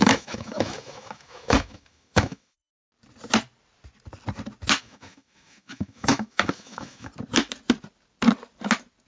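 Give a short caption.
Aluminum attaché case being opened and closed.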